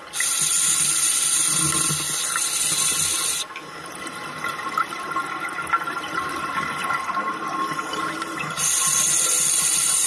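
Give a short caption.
Scuba diver breathing underwater through a regulator.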